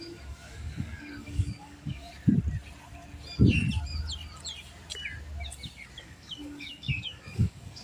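Small birds chirping: short, quick calls that slide downward, repeated many times, thickest in the second half. A few low thumps sound under them, the loudest about three and a half seconds in.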